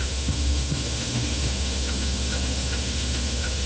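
Battered catfish fillets deep-frying in hot peanut oil in a stainless steel pan: a steady sizzle with a few small pops scattered through it.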